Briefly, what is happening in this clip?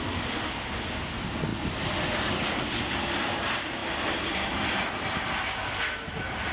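Airbus A380's four Engine Alliance GP7270 turbofans at take-off thrust during the take-off roll and lift-off: loud, steady jet engine noise.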